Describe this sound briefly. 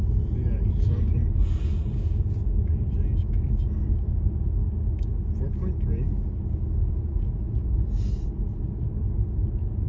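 Car driving along a paved road, heard from inside the cabin: a steady low road and engine rumble, with scattered faint clicks and bursts of hiss.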